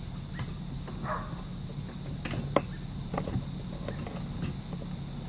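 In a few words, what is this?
fuel pump module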